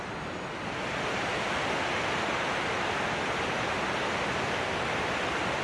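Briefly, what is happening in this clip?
River water rushing steadily.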